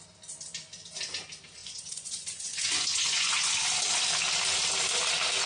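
Dried poha papad frying in hot oil in a kadai: faint crackles at first, then a steady sizzle that builds up about one and a half to two and a half seconds in.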